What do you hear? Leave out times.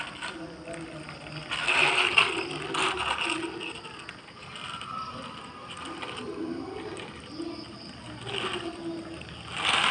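Plastic toy dump truck rolling across a concrete floor.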